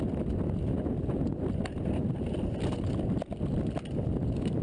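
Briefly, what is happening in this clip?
Loud wind buffeting on an action camera's microphone as a mountain bike rides fast down a dirt track, with scattered rattles and knocks from the bike over the rough ground.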